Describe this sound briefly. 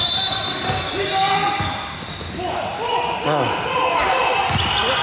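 Basketball game on a hardwood gym court: the ball bouncing, players and spectators calling out, and a few short high squeaks, all echoing in the large hall.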